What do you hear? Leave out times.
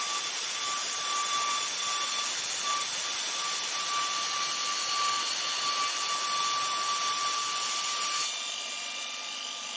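Gekon Mikro belt grinder running, its sanding belt grinding a flat metal bar held against the contact wheel.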